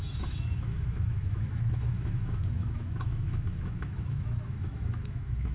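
Fingers pressing the bubbles of a silicone pop-it fidget toy, giving soft, irregular pops over a steady low rumble.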